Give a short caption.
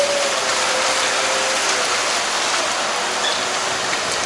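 Steady wash of water and motorboat engine noise on a busy canal.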